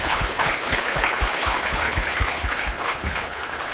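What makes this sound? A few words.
applause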